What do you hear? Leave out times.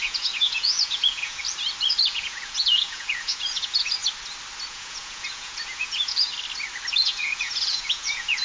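Garden warbler singing: long runs of fast, rich warbling.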